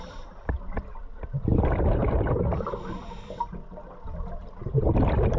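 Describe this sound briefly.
Scuba diver breathing through a regulator underwater: a hissing inhale.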